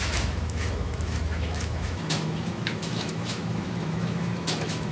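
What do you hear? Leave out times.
Plastic uncapping scratcher raking the wax cappings off a honeycomb frame: irregular short scratchy strokes over a low steady hum.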